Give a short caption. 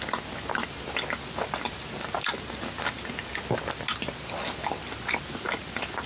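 Close-miked chewing of crinkle-cut fries.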